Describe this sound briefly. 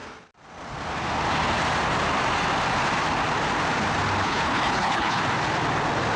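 Loud, steady rushing noise of passing vehicles.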